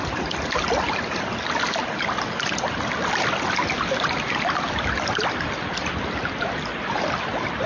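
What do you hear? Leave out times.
Small waves lapping at a lake shoreline.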